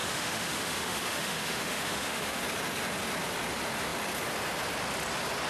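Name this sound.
freight train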